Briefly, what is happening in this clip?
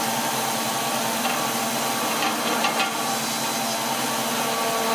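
Two-stage plastic recycling machine running steadily, a constant mechanical hum and hiss with several steady tones in it. A few brief clicks or knocks stand out.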